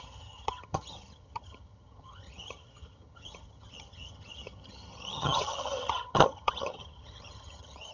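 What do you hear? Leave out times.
Arrma Big Rock v3 RC monster truck's electric motor whining up and down in about five bursts of full throttle, with tyres scrabbling on dirt and several sharp knocks from hard landings after jumps.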